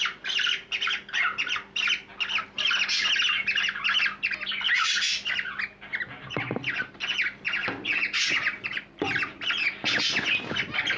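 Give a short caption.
Cockatiels chattering and squawking in a rapid, unbroken stream of shrill chirps, with a few soft knocks mixed in.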